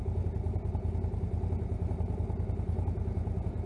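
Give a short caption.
Tractor and pull-type forage harvester chopping haylage: a steady low engine drone that grows slowly louder as the machine approaches.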